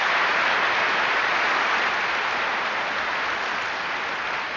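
Audience applauding steadily, easing off a little toward the end.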